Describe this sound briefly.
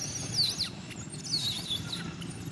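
Baby monkey crying.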